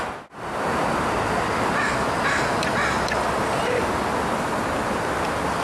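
Steady outdoor background noise with a few faint crow caws about two to three seconds in.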